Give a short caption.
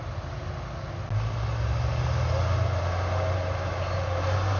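Heavy diesel engine of a large work machine running under load, revving up and easing off in several long surges.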